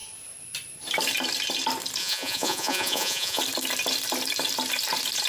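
Whole spices (cardamom pods, cinnamon and black peppercorns) sizzling and crackling in hot oil in a kadai, starting about a second in. A wooden spoon stirs them, knocking and scraping against the pan.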